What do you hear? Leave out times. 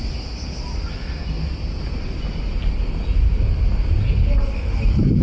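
A steady, high-pitched chorus of insects in the trees.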